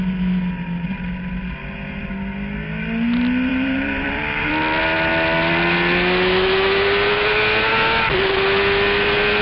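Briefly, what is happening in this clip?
Suzuki GSX-R750 inline-four engine, heard from a camera on the bike. It is held at low, steady revs through a corner.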